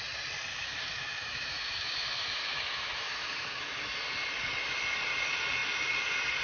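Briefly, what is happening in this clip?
Märklin mini-club Z scale model trains running on the track.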